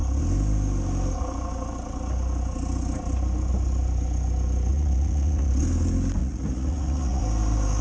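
Off-road competition vehicle's engine running hard and revving, its note rising and falling several times.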